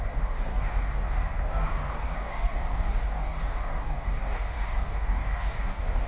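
Steady outdoor background noise: a low rumble with a hiss, unbroken.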